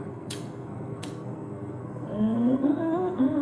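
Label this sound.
humming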